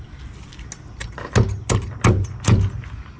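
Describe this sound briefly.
Machete chopping into an alligator gar's hard, armoured skin and scales against the cutting board.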